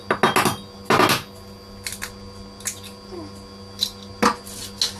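Hen's eggs being cracked: a few sharp knocks of the shell on a hard edge about half a second and a second in, the second the loudest, then scattered light clicks as the shell is pulled apart over the bowl.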